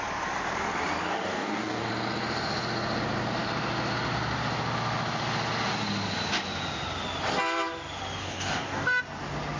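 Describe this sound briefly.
Heavy diesel trucks driving slowly past, engines running under a high whine that slowly falls in pitch.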